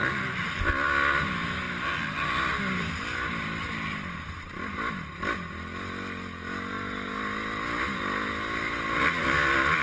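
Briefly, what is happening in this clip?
Honda CRF250R's single-cylinder four-stroke engine revving up and down over and over as the motocross bike is ridden hard on a dirt track, the pitch rising and falling with each burst of throttle.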